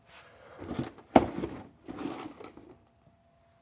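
Cardboard toy box being handled and turned around: rubbing and scraping of cardboard for about three seconds, with one sharp knock about one and a half seconds in.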